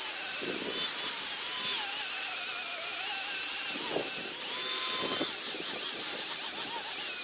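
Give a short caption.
Angle grinder with a 40-grit flap disc sanding a weathered white mahogany fence post; its motor whine wavers as the disc bites into the wood.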